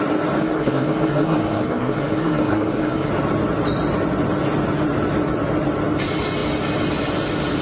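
Fiber laser welding machine running while welding thin brass plate: a steady hum with hiss, and a higher hiss joining in from about five and a half seconds in until just before the end.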